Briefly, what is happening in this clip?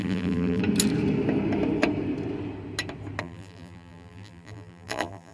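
Scattered small clicks and taps from hands and tools working a truck's A/C receiver-drier loose from its fitting and clamp.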